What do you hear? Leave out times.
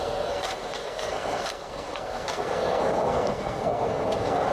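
Charcoal and paper burning hard in a homemade bucket foundry fed by an air pipe.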